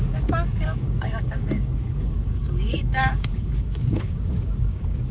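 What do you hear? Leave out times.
A car driving in heavy rain, heard from inside the cabin: a steady low rumble of engine and tyres on the wet road, with faint voices over it.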